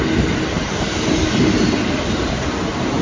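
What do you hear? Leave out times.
Kintetsu electric commuter train running in alongside the station platform: wheels clicking over rail joints under a rumbling run, with a faint steady whine.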